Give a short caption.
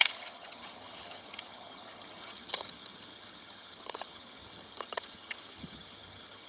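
Small objects being handled up close: a string of sharp clicks and light knocks at irregular intervals.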